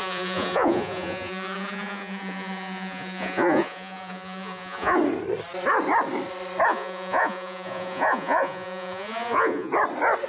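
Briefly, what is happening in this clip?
DJI Phantom 4 quadcopter flying, its propellers giving a steady buzzing hum that slides up and down in pitch as it climbs and manoeuvres.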